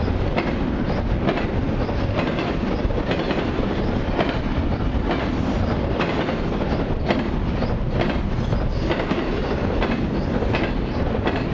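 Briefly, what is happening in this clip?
Double-stack intermodal container cars rolling past close by: a steady rumble of steel wheels on rail, with frequent clicking as wheels pass over rail joints.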